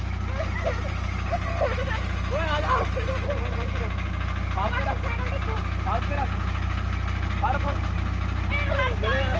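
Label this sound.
motor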